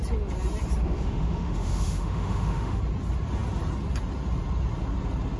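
A truck's engine and road noise heard from inside the cab as it drives slowly: a steady low rumble.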